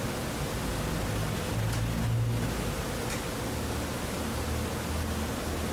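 Steady hiss and low hum of a quiet room recording, with a faint steady tone, a brief low swell about two seconds in and a couple of faint clicks.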